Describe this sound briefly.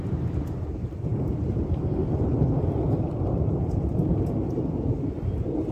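Thunder rolling from storm clouds in a long, continuous low rumble that swells and eases several times.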